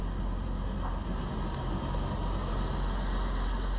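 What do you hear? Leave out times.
Semi-truck's diesel engine idling steadily, a low hum under a steady hiss.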